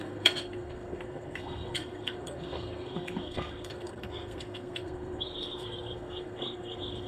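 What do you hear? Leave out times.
Forks clinking against plates while eating: a scatter of light clicks.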